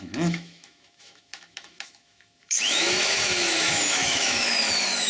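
Bosch GHO 26-82 electric hand planer switched on about two-thirds of the way in. Its motor and cutter block start suddenly and run free and steadily with a whining hum, not cutting any wood.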